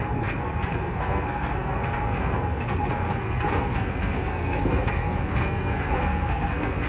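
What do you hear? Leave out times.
Nankai 8300 series electric train running steadily at speed, heard from inside the front car: a continuous rumble of running noise with wheels clicking over the rail joints.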